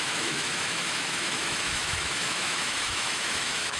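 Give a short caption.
Tall waterfall running with little water, thin streams falling down a bare rock face with a steady hiss.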